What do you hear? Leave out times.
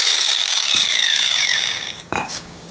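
Ozito angle grinder with a diamond blade cutting into a clay brick, running steadily with a high whine.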